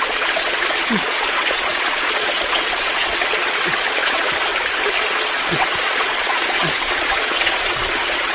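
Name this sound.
stream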